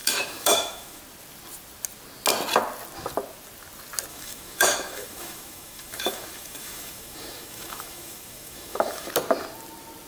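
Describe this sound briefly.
Wire potato masher working through cooked potatoes and cauliflower in a glass bowl.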